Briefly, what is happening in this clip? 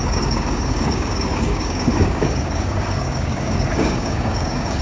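Diesel engines of Hino 500 concrete mixer trucks running as a steady low rumble while the trucks manoeuvre.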